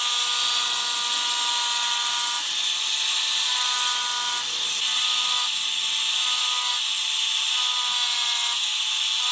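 Electric angle grinder running under load, its abrasive disc grinding along the flat of a steel knife blade: a steady, loud hiss of abrasion over the motor's whine, which shifts in pitch a few times.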